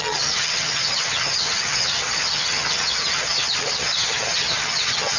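Small birds chirping in the background, a steady stream of short, high, falling chirps a few times a second.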